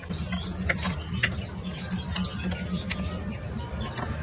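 Plastic ink dampers being pressed and snapped onto the print head of an Epson L3116 ink-tank printer: a few light plastic clicks and handling noises, the sharpest about a second in and again around three seconds in.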